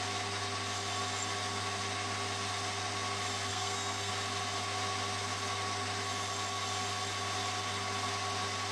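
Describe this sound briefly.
Metal lathe running steadily with the crankcase casting spinning on the faceplate as a tool cuts a taper into the venturi mouth; a constant hum with several fixed tones above it, unchanging throughout.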